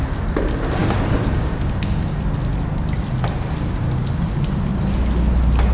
Ruissellement dans la grotte des Buttes Chaumont, oiseaux, circulation
Water dripping in the grotto of Buttes Chaumont, birds, traffic
Recorded with a Zoom H4n